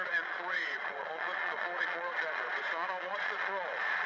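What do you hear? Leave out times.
Radio broadcast of an American football game: an announcer's voice over a steady background hiss.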